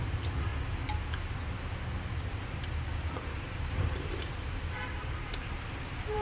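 Steady low rumble of street traffic, with a short vehicle horn toot near the end. Light sharp clinks of a spoon and chopsticks against the soup bowl come now and then.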